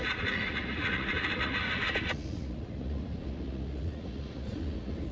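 Loaded CSX coal hopper cars rolling past, wheels rumbling and clacking on the rails. A loud hiss over it cuts off suddenly about two seconds in, leaving only the rumble of the cars.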